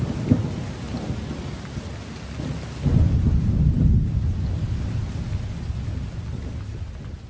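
Rain hiss with thunder: two sharp cracks about half a second apart near the start, then a loud low rumble about halfway through, the whole fading out steadily.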